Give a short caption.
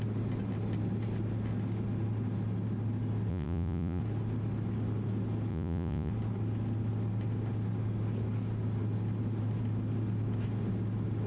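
Cabin noise of a Boeing 767-300 taxiing: a steady low drone from the engines at taxi power and the cabin air, with a few faint ticks.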